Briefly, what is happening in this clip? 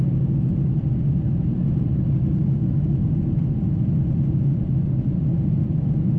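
Steady low cabin drone of a Boeing 747-8 climbing after takeoff: its GEnx-2B engines and the airflow over the fuselage, heard from a window seat inside the cabin.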